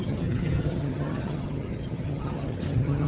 berlin, john-foster-dulles-allee: haus der kulturen der welt, garten - the city, the country & me: garden of house of the cultures of the world
in the garden during a concert of giant sand at wassermusik festival
the city, the country & me: august 5, 2011
Berlin, Germany, 5 August, 21:24